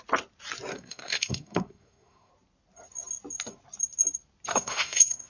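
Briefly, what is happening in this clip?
A hardcover picture book being handled: its pages turned and rustling, with light knocks.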